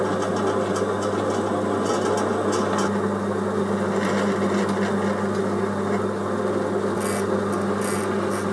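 Drilling machine running steadily with a constant motor hum while a 5 mm twist drill cuts down through metal blocks clamped in a vice, a rough scraping grind. A few brief scratchy bursts near the end come as the swarf is brushed off the work.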